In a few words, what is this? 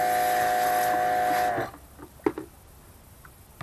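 pressure washer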